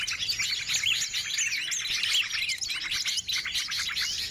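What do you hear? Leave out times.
Dense chorus of many small songbirds chirping and twittering at once, with no let-up: a mixed 'noisy birds' lure recording played to attract wild birds for trapping.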